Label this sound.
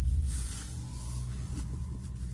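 truck engine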